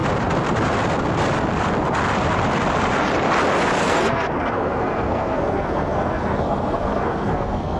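Steady wind buffeting on the microphone of a camera travelling in a moving vehicle, over the vehicle's road and engine noise.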